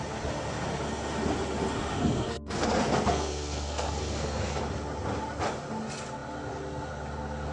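Vintage electric trams running on street track: steel wheels rumbling on the rails under a steady motor hum, with two sharp clicks a little past the middle. The sound drops out for an instant about two and a half seconds in and comes back louder.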